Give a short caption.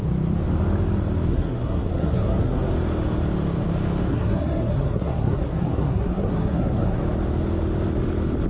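ATV engine running steadily as it is ridden.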